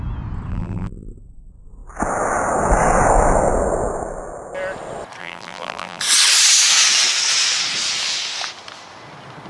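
Model rocket motor igniting and burning with a loud rushing hiss for about two and a half seconds, starting a little past halfway and then dying away. Earlier, a duller rush of noise is cut off abruptly.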